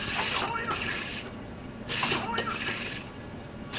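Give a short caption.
Humanoid robot speaking through a small onboard speaker: about eight short voice phrases with pauses between them, thin and tinny.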